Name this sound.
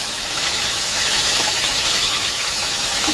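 frying chicken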